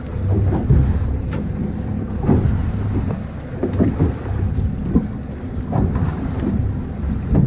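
Low, steady rumble on a fishing boat at sea, with wind on the microphone and irregular dull knocks.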